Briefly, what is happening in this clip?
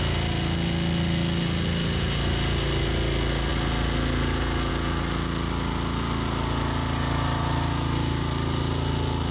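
Petrol pressure washer's small engine running steadily under load, with its high-pressure water jet spraying onto the steel bed of a sawmill. The engine note dips and recovers a few times.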